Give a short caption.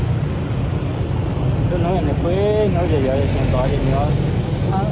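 People talking in short bursts over a steady low outdoor rumble.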